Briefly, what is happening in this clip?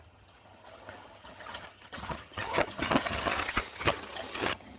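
A downhill mountain bike passing close on a loose, rocky dirt trail: tyres hissing and skidding through gravel and dust, with the clatter of the bike over rocks.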